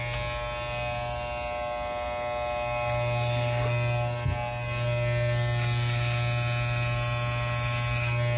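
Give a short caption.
Corded electric hair clippers running with a steady buzz as they are passed over the scalp to shave the head close.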